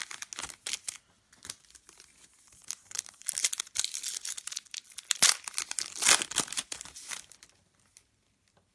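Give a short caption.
Foil wrapper of a Donruss Optic basketball card pack crinkling and tearing as it is pulled open by hand.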